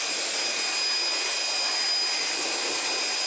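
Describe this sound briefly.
Electric pressure washer running with a steady high motor whine and hiss.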